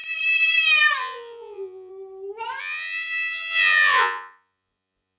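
A house cat's long, drawn-out yowl at a rival cat, lasting about four and a half seconds. The pitch falls, then rises and falls again before it stops. It is a hostile, territorial caterwaul.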